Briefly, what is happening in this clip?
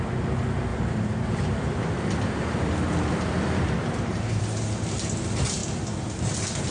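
Scania N94UB single-decker bus heard from inside: its diesel engine pulls away and accelerates, the engine note rising and shifting with the gear changes. Road noise grows with speed, and there are sharp ticks later on.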